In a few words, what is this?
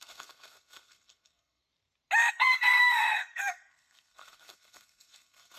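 rooster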